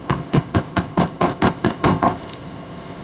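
A knife tapping against a silicone soap mould: about ten quick, sharp taps at roughly five a second, starting under half a second in and stopping about a second before the end.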